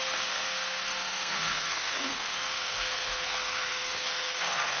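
A power tool running steadily, a continuous hiss with a steady high whine, from metal work on window grilles. Faint voices can be heard under it.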